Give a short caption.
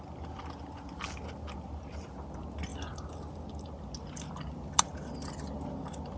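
Close-up mouth sounds of a man biting and chewing fast food, with small wet clicks, over a steady low hum.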